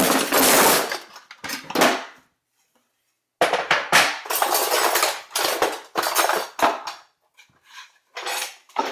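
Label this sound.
cutlery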